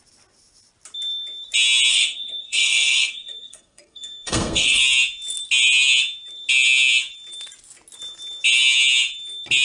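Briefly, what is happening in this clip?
Fire alarm horns sounding in a temporal-three evacuation pattern.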